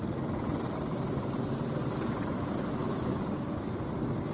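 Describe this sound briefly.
Steady noise of rough surf and wind on the microphone, mixed with the engines of small outrigger fishing boats running through the waves.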